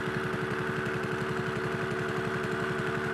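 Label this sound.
plate rammer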